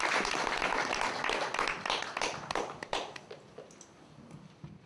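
Audience applauding with dense clapping that thins out and fades away over the last two seconds.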